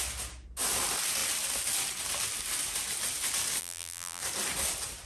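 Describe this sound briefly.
Aluminium foil crinkling as a sheet is stretched over a baking tray and pressed down around its rim.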